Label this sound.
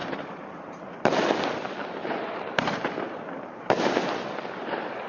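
fireworks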